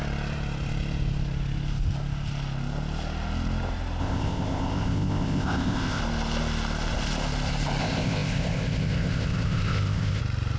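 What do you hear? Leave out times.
Off-road vehicle engine running under way, its pitch rising and falling with the throttle.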